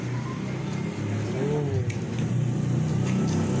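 A motor vehicle engine running nearby, its low hum slowly growing louder toward the end.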